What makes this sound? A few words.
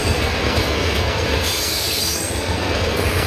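train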